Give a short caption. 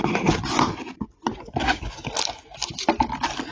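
Hands rummaging in a cardboard shipping box, the cardboard and the packaging inside scraping and rustling.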